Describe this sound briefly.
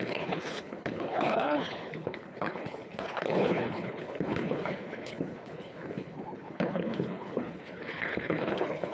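Firecrackers popping and crackling, with sharp cracks scattered throughout, under people's voices.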